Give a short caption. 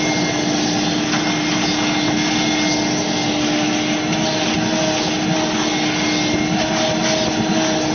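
Shop vacuum switched on.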